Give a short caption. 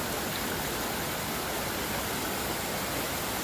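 A mountain stream rushing over rocks and small rapids: a steady, unbroken sound of running water.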